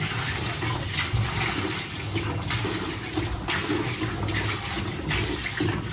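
Water pouring from a plastic jerrycan into the plastic wash tub of a twin-tub washing machine, a steady splashing stream.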